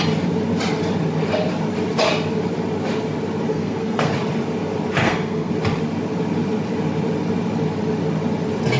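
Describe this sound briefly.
Steady hum of a kitchen extractor fan, with scattered clatters and knocks of pots and utensils.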